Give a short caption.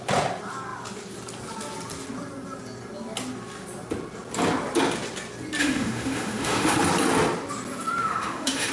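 Kitchen handling noises from rinsing something out: a few scattered knocks and clunks.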